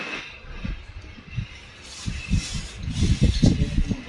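Soft irregular thumps and light rustling from a hand pressing on a plastic-wrapped parcel; the thumps grow more frequent in the last two seconds.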